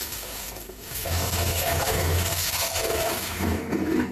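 Water pouring in a steady rush, starting a little over half a second in and lasting about three and a half seconds.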